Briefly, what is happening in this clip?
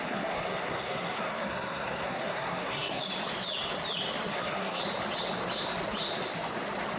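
Small forest stream running over rock ledges and little cascades, a steady rush of water.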